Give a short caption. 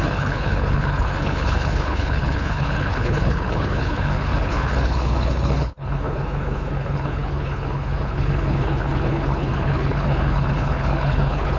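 Caterpillar skid steer loader's diesel engine running steadily as the machine works.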